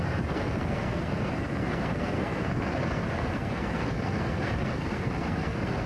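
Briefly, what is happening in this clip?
A motorboat's engine running steadily with wind rushing over the microphone.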